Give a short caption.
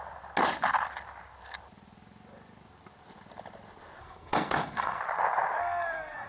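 12-gauge shotgun shots fired at flushed pheasants: about five sharp reports, each trailing off in an echo.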